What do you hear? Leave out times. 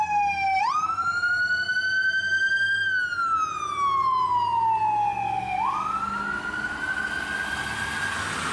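Emergency vehicle siren wailing loudly: each cycle rises quickly and falls away slowly, about five cycles that get shorter as it goes.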